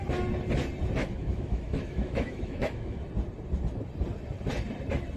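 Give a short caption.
An Indian Railways electric-hauled passenger train approaching and passing close by.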